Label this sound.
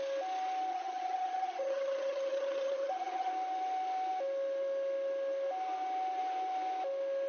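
level crossing alarm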